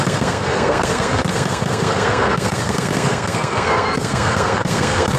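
Aerial fireworks display: a dense, rapid barrage of cracks and bangs with no break, and a few brief whistling tones about three and a half seconds in.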